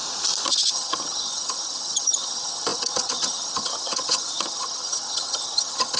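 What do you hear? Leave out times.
Irregular rapid clicking and tapping of great tits and other small birds pecking at seed and hopping about a window-mounted feeder and twig perches. A few faint, short high chirps come through now and then.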